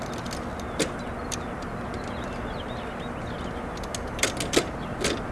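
A few light clicks and clatters of the aluminium boom and plastic element clips of a Yagi TV antenna being handled, one about a second in and several close together near the end, over a steady background hiss.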